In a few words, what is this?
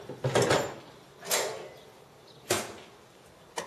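railway coupling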